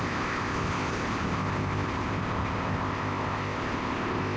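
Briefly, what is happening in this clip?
WashTec SoftCare² Takt gantry car wash running through its cycle: a loud, steady rushing of machinery and water.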